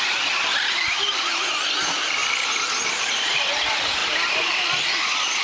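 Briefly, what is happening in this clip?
Radio-controlled 1/10 short course trucks racing on a dirt track, their motors whining up and down in pitch as they accelerate and brake.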